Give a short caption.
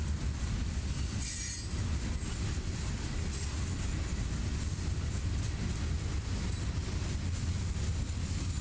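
Loaded tank cars and boxcars of a Norfolk Southern freight train rolling past, a steady rumble of steel wheels on the rails.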